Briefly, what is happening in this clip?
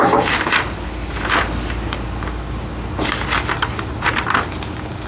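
Irregular light clicks, taps and rustles of papers and small objects being handled on an office desk and table.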